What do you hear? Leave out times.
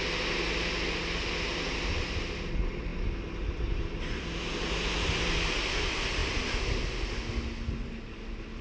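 Scania R730's V8 diesel engine running steadily.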